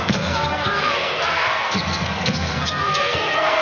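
Basketball dribbled on a hardwood arena court, with sharp ball bounces over a steady arena crowd noise.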